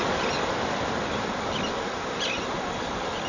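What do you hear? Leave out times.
Small surf breaking and washing up a sandy beach, a steady rushing that swells and eases, with wind on the microphone.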